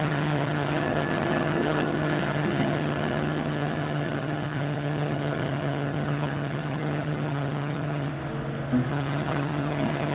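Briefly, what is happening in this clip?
Boat motor running steadily, a continuous hum made of several held tones.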